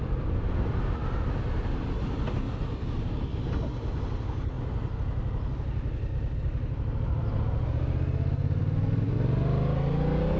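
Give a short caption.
Yamaha MT-07's parallel-twin engine heard from the rider's seat while riding.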